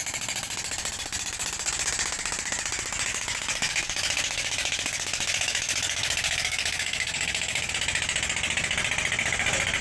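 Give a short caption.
A small river boat's engine running steadily, with stretches of rapid, even knocking pulses.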